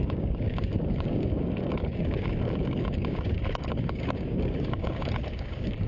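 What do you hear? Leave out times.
Mondraker Kaiser downhill mountain bike rattling at speed over a loose gravel trail: a continuous crunch of tyres on stones with dense, irregular clatter from the bike, and wind buffeting the microphone.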